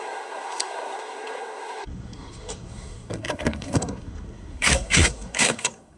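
Cordless impact wrench run in short bursts on a tie rod end nut, with metal clatter of the socket and parts; the loudest bursts come about four and a half seconds in. Before that there are a couple of seconds of a steady hum.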